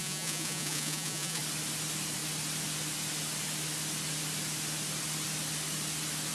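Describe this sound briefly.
Steady cabin noise of a single-engine light aircraft in level cruise: an even hiss with a constant low hum from the engine and propeller.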